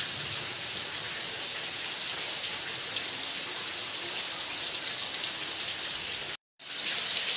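Heavy rain falling steadily on a garden courtyard and tiled roof. The sound cuts out for a moment about six and a half seconds in, then the rain carries on.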